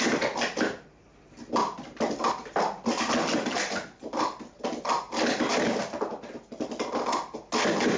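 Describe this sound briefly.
Red plastic sport-stacking cups clattering as they are rapidly stacked up and down in quick runs, cup rims knocking against each other and onto the mat.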